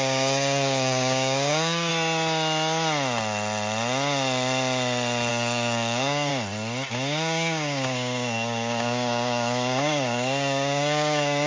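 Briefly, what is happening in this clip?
Husqvarna 395XP, a 94 cc two-stroke chainsaw, running at full throttle and cutting through a large trembesi log.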